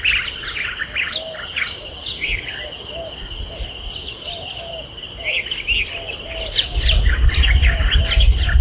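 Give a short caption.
Crickets trilling steadily with birds chirping and calling over them.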